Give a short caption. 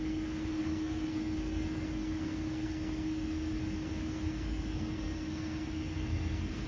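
Airliner cabin noise heard from a window seat as the plane rolls on the ground after landing. It is a steady hum with one constant low tone over a rumble that swells a little now and then.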